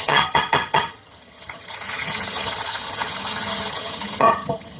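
Hot frying pan with a breakfast omelette fresh from under the grill: a quick run of four or five knocks and scrapes as the omelette is slid out of the pan onto a plate, then a soft sizzling hiss from the hot fat, and one short clink near the end.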